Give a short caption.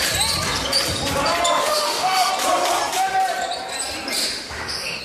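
Basketball bouncing repeatedly on a sports-hall floor during play, with players' shouted calls ringing through the echoing gym.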